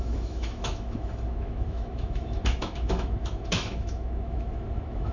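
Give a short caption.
Ride noise inside an Amtrak California Zephyr passenger car rolling at moderate speed: a steady low rumble and hum.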